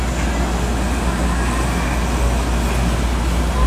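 Steady low rumble and hum of background room noise picked up by a phone microphone, with no distinct events.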